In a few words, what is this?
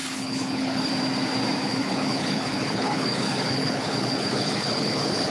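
electric train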